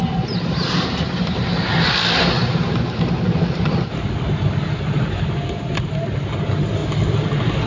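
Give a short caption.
Car driving along a road, heard from inside the cabin: a steady low rumble of engine and tyres.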